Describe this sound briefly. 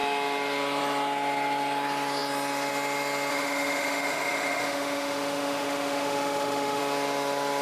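Stihl BG 86 handheld leaf blower's two-stroke engine running steadily at high speed, a continuous drone over the rushing hiss of air from its tube.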